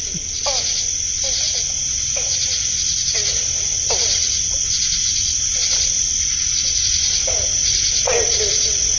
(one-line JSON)
{"title": "Downe, NJ, USA - Summer chorus compilation", "date": "2016-07-30 22:00:00", "description": "Cicadas, katydids and green frogs highlight this one-evening compilation of field recordings collected at a wildlife management area.", "latitude": "39.32", "longitude": "-75.07", "altitude": "25", "timezone": "America/New_York"}